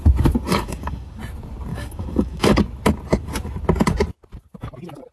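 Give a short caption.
Irregular clicks and light knocks of a car's plastic glove box and dash trim being handled and fitted into place.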